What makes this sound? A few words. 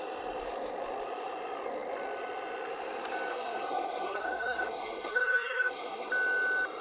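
reversing beeper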